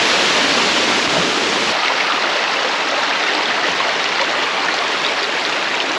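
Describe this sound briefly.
Munising Falls, a waterfall, rushing steadily: a loud, even hiss of falling water.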